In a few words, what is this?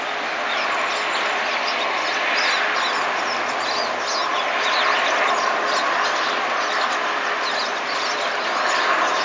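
traffic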